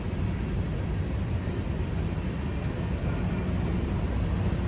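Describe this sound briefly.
Freight train's covered hopper cars and boxcars rolling past close by: a loud, steady low rumble of steel wheels on rail.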